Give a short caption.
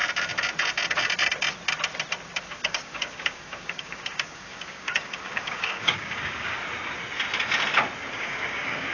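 Railway freight wagons rolling and clanking.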